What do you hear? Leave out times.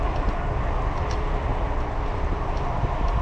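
Steady wind rush and rumble on the microphone of a riding e-bike, with tyre noise from the paved trail and a few faint ticks.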